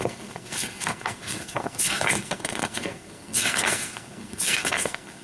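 Paper sheets being handled and pages turned, rustling in a handful of short bursts about a second apart.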